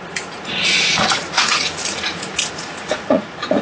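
Hands handling a plastic Xyron sticker maker and crinkly plastic packaging: a short rustle about a second in, a sharp knock, then a few light clicks and taps.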